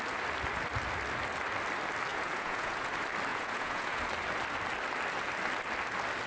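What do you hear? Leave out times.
Concert audience applauding steadily, a dense, even clapping that holds at the same level throughout.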